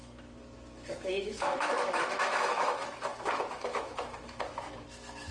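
Sugar-coated peanuts tipped from an aluminium pot into a metal baking tray, clattering and rattling against the metal with the scrape of a spatula, starting about one and a half seconds in. The sugar has cooked down to a dry, sandy crust, the point at which the candied peanuts are turned out.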